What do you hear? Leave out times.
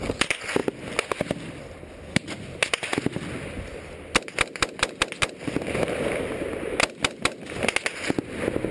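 Rifle fire close to the microphone: sharp gunshots, some single and some in quick strings of several, from the soldier's own carbine, which is ejecting spent casings, amid the exchange of fire.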